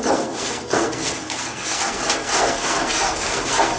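Black iron pipe being screwed by hand into a threaded fitting, its doped threads rasping in a series of uneven scraping strokes as the pipe is turned.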